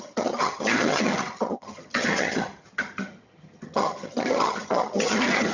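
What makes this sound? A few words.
stacking cups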